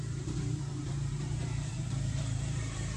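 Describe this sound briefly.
Steady low motor drone, like a vehicle engine running nearby, with a few faint clicks.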